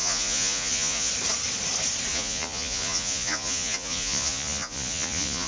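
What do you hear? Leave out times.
Chicken 65 pieces sizzling in a thick sauce in a metal wok while a metal ladle stirs and scrapes through them. A steady frying hiss with a few short scrapes of the ladle against the pan.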